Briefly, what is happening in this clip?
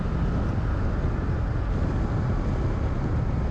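Motorcycle on the move: engine running under a steady rush of wind noise on the microphone.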